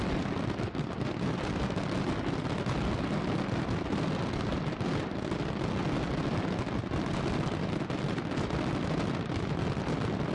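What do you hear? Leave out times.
Aerial firework shells bursting so fast they merge into one deep, steady rumble, with sharper reports scattered through it. It is a dense closing barrage with no pauses.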